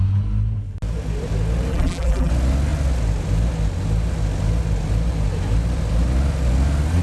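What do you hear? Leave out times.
Rally car engine at a stage start.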